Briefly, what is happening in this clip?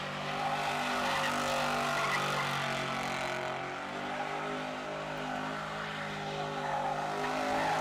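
A car spinning its tires at high revs.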